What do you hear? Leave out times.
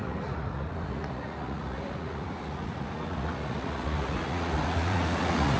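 Street traffic passing.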